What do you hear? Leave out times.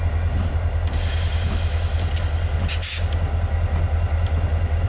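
A diesel freight locomotive and its train run past at close range, with a steady low engine rumble.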